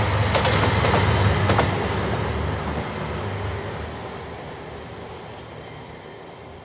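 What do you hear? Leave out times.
JR Shikoku 2700 series diesel limited express train passing.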